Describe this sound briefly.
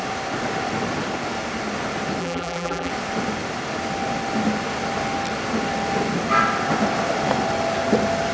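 Keikyu 600 series electric train running, heard from inside the front of the passenger car.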